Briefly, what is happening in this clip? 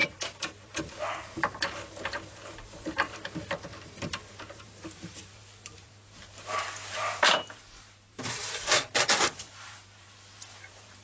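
A 1/4-inch BSP tap turned by hand with a tap wrench, cutting a thread in a chrome-plated brass fitting held in a chuck in a vise. There is metallic scraping and grinding.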